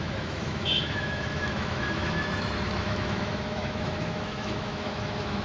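Steady city road traffic: a continuous low rumble of vehicle engines, with a brief high-pitched chirp about a second in.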